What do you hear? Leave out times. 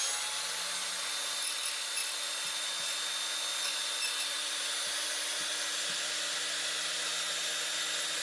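Silca 007-A portable key duplicating machine running, its motor and cutter wheel giving a steady high whine after rising to speed in the first moment.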